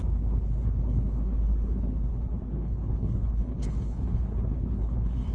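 Steady low rumble of road and engine noise inside a moving car's cabin, with a brief click about three and a half seconds in.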